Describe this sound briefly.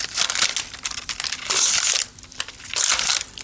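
Silicone spatula spreading thick chocolate batter in a parchment-lined square metal baking pan: irregular scraping and parchment paper crinkling, with a few sharp taps.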